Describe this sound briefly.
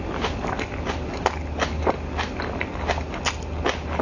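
Close-up chewing of crisp fresh napa cabbage kimchi.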